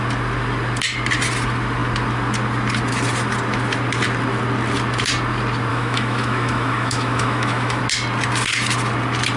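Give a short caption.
Plastic case of a Panasonic VEQ-0935 VCR remote being pried apart with a thin plastic card: the card scrapes along the seam and the snap latches click loose one after another, as sharp irregular clicks.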